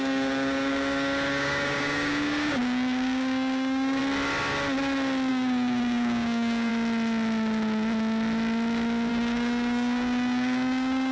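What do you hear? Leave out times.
Sport motorcycle engine running hard at high revs, heard from an onboard camera with wind rush over it.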